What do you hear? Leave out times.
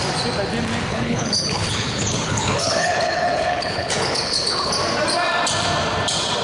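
Basketball game sounds in a large gym: the ball bouncing on the hardwood court among indistinct voices, with the echo of the hall.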